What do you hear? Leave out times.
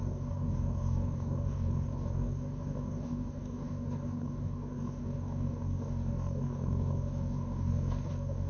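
JCB backhoe loader's diesel engine running steadily while the backhoe arm is worked.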